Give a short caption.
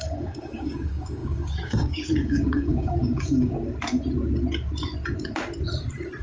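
Siamese mother cat licking a newborn kitten: soft wet licks and small clicks.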